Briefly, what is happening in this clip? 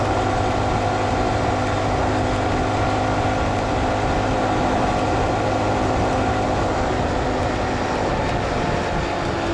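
A 2023 Honda Monkey's 125cc single-cylinder engine running at a steady cruise, heard from on the bike.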